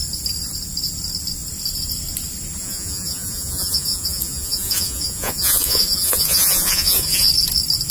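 Steady, high-pitched chirring of insects, over a low rumble. A few sharp clicks and knocks come close together about five and a half seconds in.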